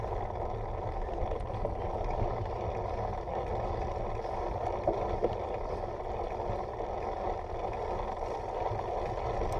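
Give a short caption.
Mountain bike riding fast over a dirt forest trail: a steady rumble and rattle of tyres and frame on rough ground, with a few sharp knocks along the way.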